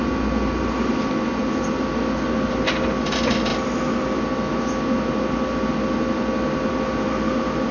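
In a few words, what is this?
room hum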